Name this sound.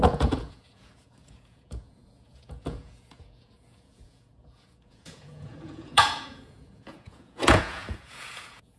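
plastic tub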